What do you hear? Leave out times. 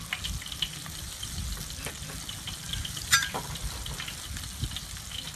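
Batter-coated banana pieces deep-frying in hot oil in a wok, crackling and sizzling.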